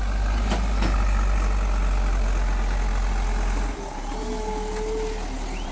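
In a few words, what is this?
backhoe loader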